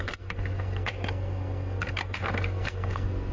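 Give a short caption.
Handling noise of an airsoft sniper rifle with a camera taped to its scope: irregular clicks and knocks as the gun is moved, over a steady low hum.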